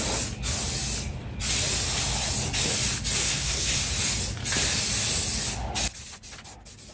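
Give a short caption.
Aerosol spray can of primer hissing in long bursts.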